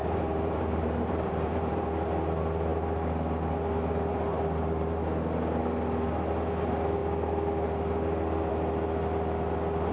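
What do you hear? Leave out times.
Cessna 172's piston engine and propeller running steadily, heard from inside the cabin during the climb after takeoff: a constant deep drone with a hiss of airflow over it.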